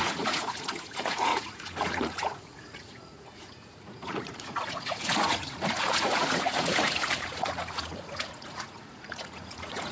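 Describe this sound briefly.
Water splashing and sloshing in a plastic kiddie pool as a dog thrashes about in it, digging at a ball on the bottom.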